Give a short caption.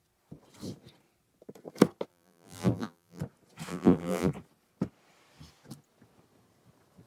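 A large cardboard box being unsealed and opened by hand: scattered scrapes, rustles and knocks of cardboard.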